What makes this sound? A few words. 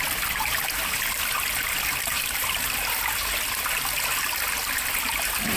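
trickling water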